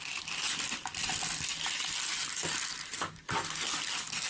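Thin clear plastic bag crinkling and rustling as it is handled, with rubber eyepiece caps and eye guards inside. There is a sharper, louder crackle about three and a half seconds in.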